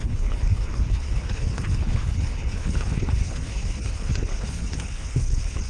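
Wind buffeting the microphone of a mountain bike rider's camera, a steady low rumble, with mountain bike tyres rolling over a dirt and gravel trail and scattered small clicks and knocks from the bike on the rough ground.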